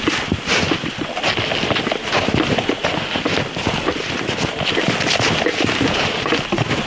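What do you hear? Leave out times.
Footsteps of several people walking through snow, a steady, irregular run of boot crunches close to the microphone.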